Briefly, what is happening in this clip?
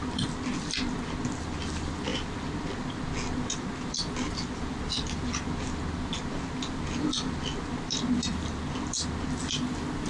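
Close-up eating sounds of mutton curry and rice eaten by hand: wet chewing with irregular sharp mouth smacks and clicks, mixed with fingers squishing rice and gravy on a steel plate.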